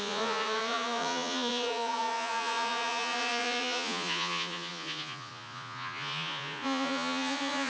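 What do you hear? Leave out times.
Racing kart engine running at speed, its note climbing steadily as the kart accelerates.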